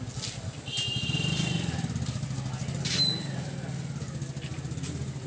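A motorcycle engine running nearby with a low, steady, rapidly pulsing note. It swells about half a second in and fades away near the end.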